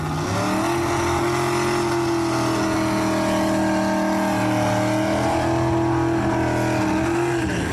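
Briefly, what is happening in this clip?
Supercharged V8 of a Cadillac CTS-V coupe drag car.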